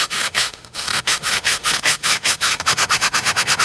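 3D-printed ABS plastic part being hand-sanded with 100-grit sandpaper: quick back-and-forth rasping strokes, about six a second, with a short pause a little under a second in.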